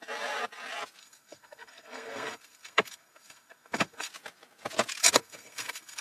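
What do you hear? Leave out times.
Steel bar clamps being slid into place and screwed tight on a glued-up wooden panel: irregular short scraping and rubbing strokes, with a few sharp clicks of metal on wood.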